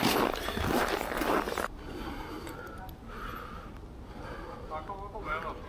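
Footsteps on a snowy street, with wind and handling noise on the microphone, then a sudden drop about one and a half seconds in to quiet outdoor ambience.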